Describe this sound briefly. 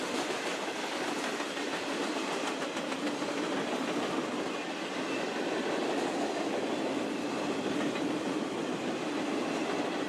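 Freight cars of a Union Pacific train, boxcars and covered hoppers, rolling past at steady speed: a continuous rumble of steel wheels on rail.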